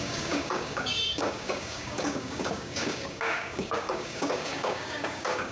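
Heavy knife chopping through a koduva (Asian seabass) on a wooden block: irregular sharp strikes, about two a second. A short high beep sounds about a second in.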